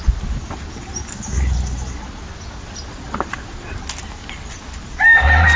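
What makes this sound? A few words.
rooster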